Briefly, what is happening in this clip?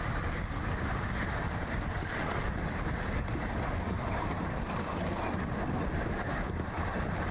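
Ride-on miniature railway train running along the track, heard from a passenger car: a steady, loud rumble of the train in motion.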